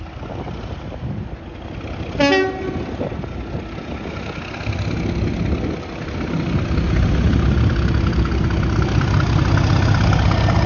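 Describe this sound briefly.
A convoy of Class 37 diesel locomotives.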